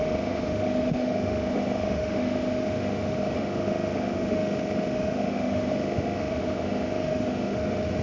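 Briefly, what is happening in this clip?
Super 8 sound film projector running through a silent stretch of the soundtrack: a steady hum and hiss.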